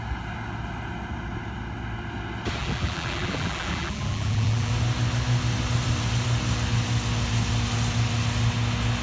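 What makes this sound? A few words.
combine harvester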